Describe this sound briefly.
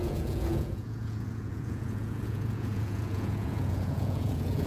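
GAZ-66 truck's V8 petrol engine running steadily under way, heard from inside the cab.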